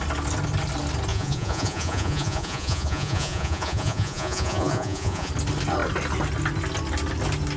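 Metal skimmer clinking against the pots now and then as deep-fried vegetables are lifted out of hot oil and moved to another pot, over a steady hiss and low hum.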